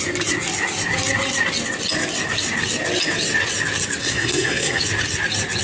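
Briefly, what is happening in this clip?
Glass rod stirring the warm emulsion of melted beeswax and mineral oil with borax in rose water in a porcelain dish, forming a cold cream.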